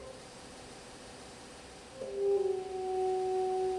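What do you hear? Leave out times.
Saxophone playing soft, nearly pure sustained notes.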